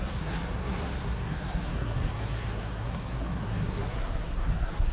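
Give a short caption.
Boat engine running steadily, with water rushing and wind buffeting the microphone.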